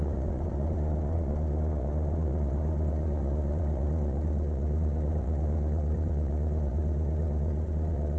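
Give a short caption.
A Piper Arrow's piston engine and propeller running with a steady drone.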